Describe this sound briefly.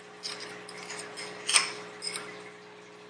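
A fork clinks and scrapes against a small ceramic bowl as beaten egg yolk is scraped out onto raw chicken pieces.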